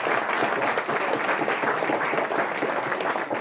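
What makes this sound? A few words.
applause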